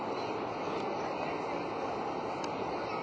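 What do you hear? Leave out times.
Steady, indistinct chatter of a large crowd, many voices talking at once with no single voice standing out.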